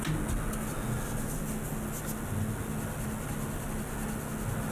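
Finer-grit sandpaper rubbed by hand over a primed vinyl figure part, a faint scratchy rubbing that smooths out a freshly sanded blemish. A sharp click comes shortly after the start, over a low steady hum.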